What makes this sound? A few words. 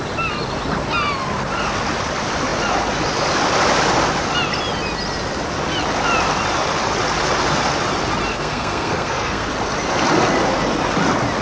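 waves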